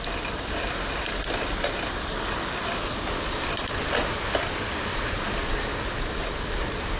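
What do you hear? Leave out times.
Road traffic.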